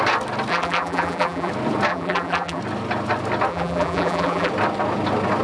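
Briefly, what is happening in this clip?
A boat engine running steadily under a dense, continuous patter of small wet slaps and splashes as a gillnet full of herring is hauled over a skiff's rail.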